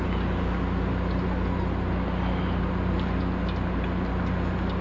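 Steady, loud drone of commercial kitchen equipment running: a low hum under an even hiss, with a few faint clinks about the middle.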